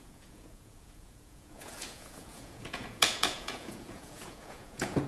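Handling noises: after a quiet start, a run of sharp clicks and knocks, the loudest about three seconds in and again near the end.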